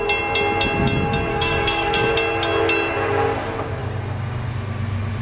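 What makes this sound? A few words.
freight train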